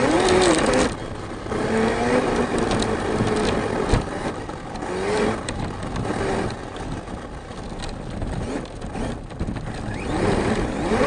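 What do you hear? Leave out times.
Arrma Mojave 6S RC truck's electric motor and drivetrain whining, the pitch rising and falling again and again with throttle, over tyre and chassis noise on rough dirt and grass, with a few sharp knocks from bumps.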